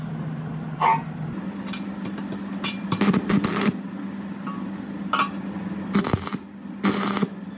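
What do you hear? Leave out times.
Stick (arc) welding on steel.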